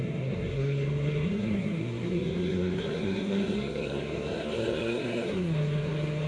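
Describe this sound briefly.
Jeep Cherokee XJ engine pulling through a 2.5-inch side-exit exhaust with a Nexus stainless muffler, heard from inside the cab with the windows down.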